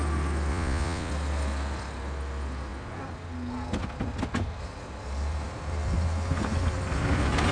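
Old Volvo tractor loader's engine running as it drives off and comes back, fading in the middle and growing louder near the end, with a few sharp clinks along the way.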